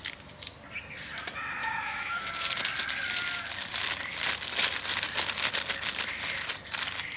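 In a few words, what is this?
plastic bag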